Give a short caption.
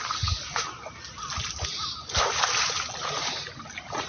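Shallow water splashing and sloshing as a person wades knee-deep and works his hands in it, in irregular bursts.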